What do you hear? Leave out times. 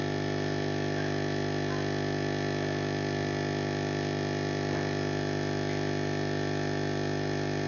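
Steady low hum of the aquarium's air pump, made of several fixed tones with no change, with a few faint soft ticks now and then.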